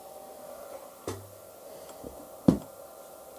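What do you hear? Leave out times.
The two small 40 mm cooling fans of a Leaperkim Sherman's 5 A charger running with a steady, fairly quiet whir and hum, close to the microphone.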